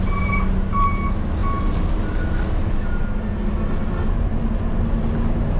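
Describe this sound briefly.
Bus engine working hard on a steep climb: a loud, steady low rumble with a hum.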